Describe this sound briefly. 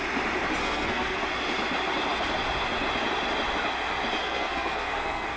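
Freight train hauled by an EF81 electric locomotive passing at speed, its wagons running over the rails. The noise slowly fades as the train draws away.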